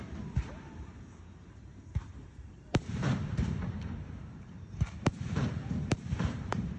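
Aerial fireworks shells bursting overhead: sharp bangs every second or so, each followed by a low rolling boom, the loudest a little past the middle and several in quick succession toward the end.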